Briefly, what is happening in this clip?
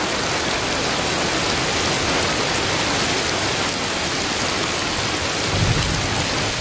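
Heavy rain pouring steadily and splashing on a wet surface.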